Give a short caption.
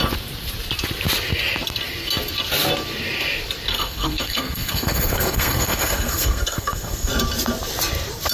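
Wire being threaded through a steel plate and twisted around the seat's coil springs: scattered light metallic clicks, scrapes and clinks.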